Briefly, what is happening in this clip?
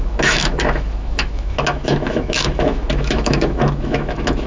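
Ratchet with a 10 mm socket clicking as it tightens the trunk-lid bolts.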